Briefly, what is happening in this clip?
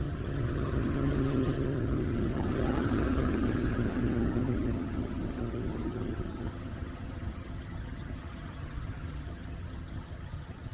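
Steady road noise of a car driving through city traffic: a continuous low rumble of engine and tyres.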